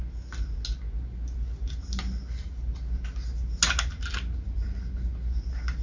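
Onn Focus tripod head being handled: scattered faint clicks and small knocks as its pan handle and mount are moved, the sharpest click about three and a half seconds in.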